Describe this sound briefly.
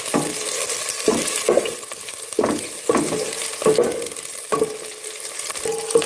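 Shallots and ginger sizzling in hot oil in an enamel pot, with a metal spatula scraping and clinking against the pot in irregular strokes.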